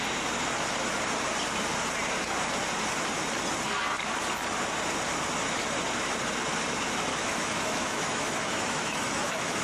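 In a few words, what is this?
street ambience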